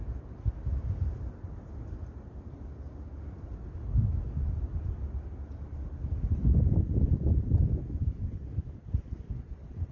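Wind buffeting the microphone: a low rumble that comes in gusts, with the strongest gust about six and a half to seven and a half seconds in.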